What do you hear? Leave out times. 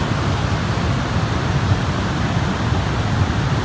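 Creek water running over rocks: a steady, even rushing.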